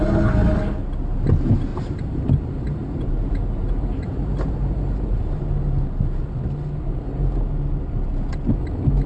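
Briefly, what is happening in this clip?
Dashcam audio inside a car in traffic.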